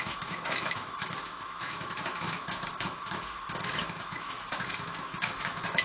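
Popcorn kernels popping fast and unevenly inside a covered pan with a glass lid, a dense run of sharp pops over a steady hum. The corn is still mid-pop and the pan is heaped with popped kernels.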